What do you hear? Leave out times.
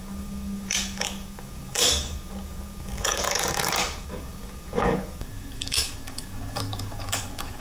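Small magnetic balls clicking and snapping together as a ball structure is pulled apart and reshaped by hand, with irregular sharp clicks and several longer rattles of balls sliding and clattering against each other.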